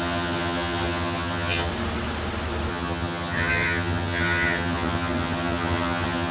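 A crow cawing twice in quick succession, about three and a half seconds in, after a quick run of high, thin bird chirps. A single sharp click comes just before the chirps.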